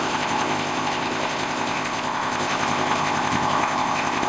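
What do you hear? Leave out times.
Buivol 18 hp mini tractor's engine running steadily under load while its rear rotary tiller churns the soil.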